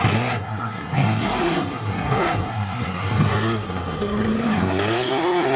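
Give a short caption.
Monster truck engine revving hard over and over, its pitch climbing and falling repeatedly.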